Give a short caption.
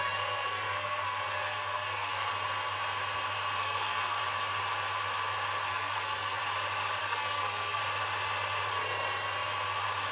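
Sherline micro lathe running at maximum speed in bottom gear, a steady high motor whine over a low hum, while a homemade carbide insert turns aluminium.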